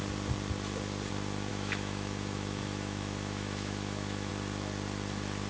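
A steady low hum with evenly spaced overtones, like a small motor or electrical equipment running, with two soft knocks about half a second in.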